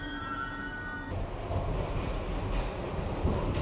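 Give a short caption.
New York City subway train running through a tunnel, heard from inside the car.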